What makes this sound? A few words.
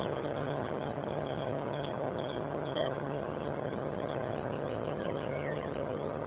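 jet engine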